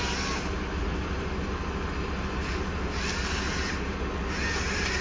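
Tree crew's work truck and wood chipper engine running steadily with a low hum, with three brief rushing surges in the higher range, each under a second.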